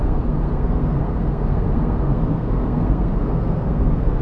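Mazda2's cabin at a steady cruise: a constant rumble of tyre road noise, loud enough to dominate, with the low-revving 1.5 L SKYACTIV-D diesel engine quiet beneath it.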